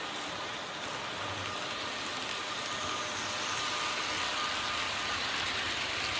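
Model passenger train running along the track: a steady rushing noise from its wheels and motor that grows louder about two and a half seconds in as it passes close by.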